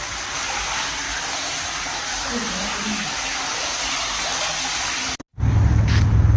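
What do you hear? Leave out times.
A tiered stone fountain splashing into its pool, heard as a steady hiss of falling water, with faint voices in the distance.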